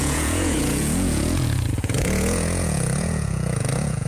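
KTM enduro motorcycle engine revving up and down under load as the bike churns through deep snow, with a brief clatter about two seconds in.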